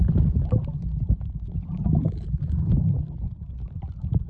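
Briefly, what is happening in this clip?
Muffled underwater rumble and gurgling of seawater moving over a phone's microphone held below the surface.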